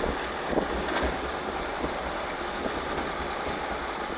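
International Harvester 434 tractor engine running steadily as it tows a trailer loaded with hay bales along a road, heard from the trailer behind it. A couple of short knocks come within the first second and a half.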